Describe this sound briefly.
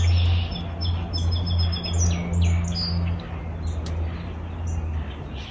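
Small songbirds chirping and singing in a morning chorus.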